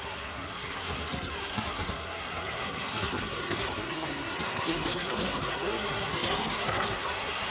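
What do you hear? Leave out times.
Seibu 20000 series electric train accelerating away from the platform, its inverter-driven traction motors whining in a rising pitch over the rumble and clicking of the wheels on the rails.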